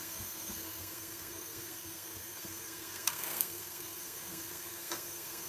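Steady low hum and hiss, with a short scrape about three seconds in as a hand moves the maize-flour roti on the iron tawa, and a small tick about a second later.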